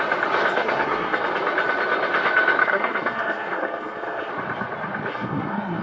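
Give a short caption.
A train passing close by at speed, its wheels clattering rhythmically over the rails.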